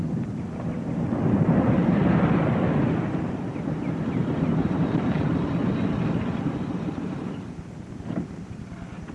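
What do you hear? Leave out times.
A car engine running as the car drives up, its rumble swelling and easing a few times.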